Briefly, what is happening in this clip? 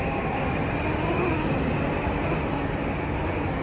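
Autonomous floor-scrubbing robot running.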